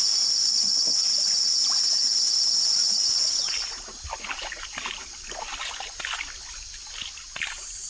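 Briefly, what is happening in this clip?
Steady high-pitched drone of rainforest insects, with faint knocks and water sounds from a paddled canoe.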